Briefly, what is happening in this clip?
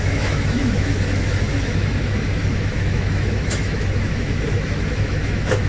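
Pet grooming dryer blowing air through its ribbed hose onto a puppy's damp coat: a steady rushing hum with a strong low drone.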